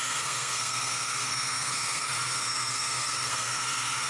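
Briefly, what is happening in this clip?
A loud, steady whir of a small electric motor with a rushing airy hiss.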